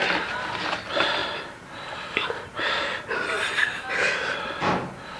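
A woman's soft, breathy laughter in a run of short bursts.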